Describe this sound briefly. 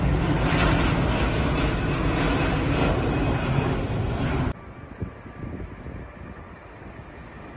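Four-engine Airbus A380 jet airliner at takeoff power: a deep rumble with a steady whine above it, building as the aircraft rolls and climbs out.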